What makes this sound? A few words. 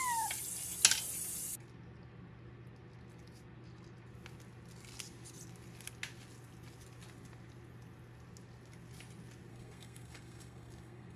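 kitten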